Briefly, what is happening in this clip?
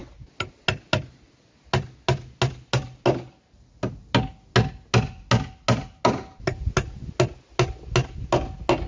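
Claw hammer driving nails through a steel angle bracket into a softwood timber beam.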